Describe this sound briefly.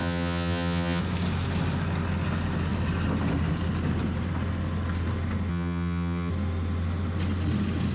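Heavy diesel engine of earthmoving equipment running at a steady speed, a constant low drone.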